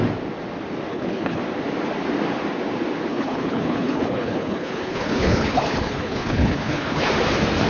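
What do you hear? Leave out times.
Sea water rushing and splashing along a sailing catamaran's hull in choppy seas, with wind buffeting the microphone.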